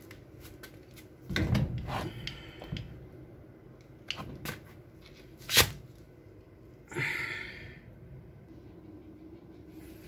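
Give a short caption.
Hands and tools working on a washing machine's motor mount and drive belt: scattered clicks, knocks and short scrapes.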